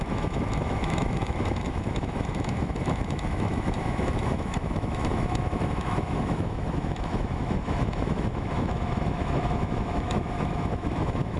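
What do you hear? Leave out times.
Motorcycle cruising at a steady speed: engine and road noise under heavy wind noise on the microphone, with a faint steady tone riding on top.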